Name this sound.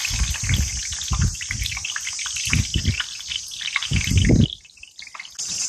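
insects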